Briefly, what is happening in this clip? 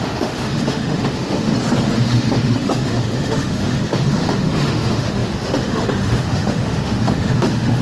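Diesel-hauled passenger train running along the line, heard from an open coach window: steady wheel and track noise with scattered clicks over the rail joints.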